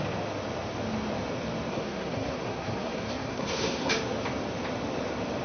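Inside a Scania K310UB city bus: steady cabin and running noise as it slows for a red light. About three and a half seconds in there is a short air hiss that ends sharply.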